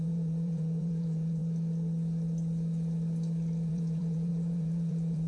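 Vevor electric cream separator's motor running at a steady speed: a constant, steady hum with a few fainter higher tones over it.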